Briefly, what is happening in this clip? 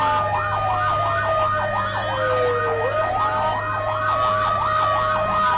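Fire truck sirens heard from inside the cab.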